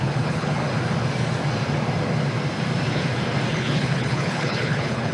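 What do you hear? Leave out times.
Saab JAS-39E Gripen fighters taxiing, their jet engines running steadily.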